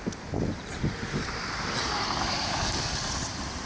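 Wind rumbling on the phone microphone, with a faint steady hiss that comes up about one and a half seconds in.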